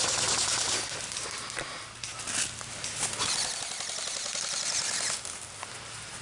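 Airsoft rifles firing on full auto: a rapid burst of about a second at the start, then a longer burst of about three seconds, with a few single shots between.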